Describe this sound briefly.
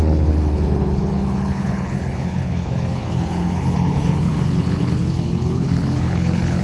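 Modified C6 Corvette LS3 V8 with aftermarket heads and cam accelerating hard in a roll race against a motorcycle, passing and pulling away. The engine notes climb and drop back as the vehicles go up through the gears.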